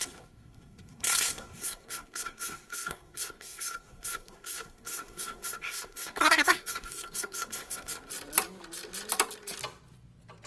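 Socket ratchet clicking as a loosened 5/16 bolt is backed out of the footpeg bracket, at first a few clicks and then about four a second, with a louder metallic scrape about six and a half seconds in. The clicking stops shortly before the end.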